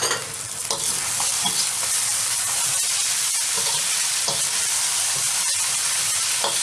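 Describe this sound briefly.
Rice noodles, bean sprouts and Chinese leeks sizzling in a hot wok while a slotted metal spatula tosses and scrapes them against the pan, with scattered clicks of metal on the wok.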